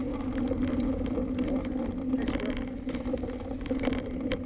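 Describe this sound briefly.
Full-suspension 29er mountain bike rolling over a dirt trail: a steady low hum of tyres on the ground, with frequent clicks and rattles as the bike goes over bumps.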